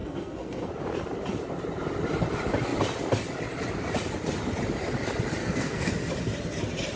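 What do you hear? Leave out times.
LHB passenger coaches of an express train running at speed, the wheels clattering rapidly and irregularly on the rails over a steady rumble and rush of noise.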